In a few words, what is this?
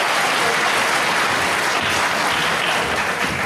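applause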